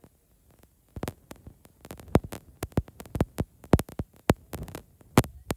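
Handling noise from a phone camera being moved and repositioned: a run of sharp, uneven knocks and clicks over a low rumble.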